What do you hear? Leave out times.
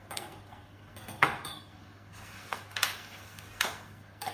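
Metal measuring cup and glass sugar jar clinking and knocking against each other while sugar is measured out: about ten sharp clinks and taps at uneven intervals.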